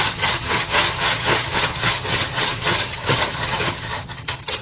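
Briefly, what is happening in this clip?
Rune pieces shaken and rummaged in a cloth bag: a fast, even rustle with clicking.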